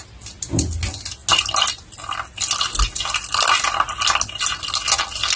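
Thin stream of hot water poured from a ceramic mug into a paper cup of dry instant champorado mix: faint trickling and splashing, fuller from about one and a half seconds in.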